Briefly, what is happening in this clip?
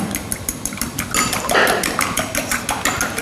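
A fork beating an egg in a small glass bowl, tapping against the glass in quick, repeated clinks.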